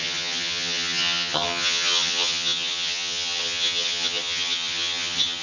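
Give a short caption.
Noodles sizzling as they are stir-fried in a hot wok over a charcoal fire: a steady, dense hiss.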